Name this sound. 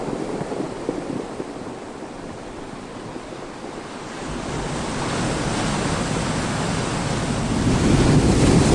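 ocean waves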